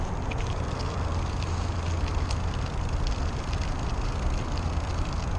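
Trek Domane AL 2 road bike rolling over a dirt-and-gravel trail, heard from a camera on the rider: a steady low rumble of wind and ride vibration on the microphone, with scattered crackles of grit and small stones under the tyres.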